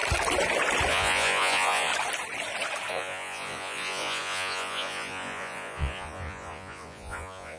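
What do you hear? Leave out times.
Small waves washing in over a pebble and rock shore and draining back, swelling and fading in about four surges.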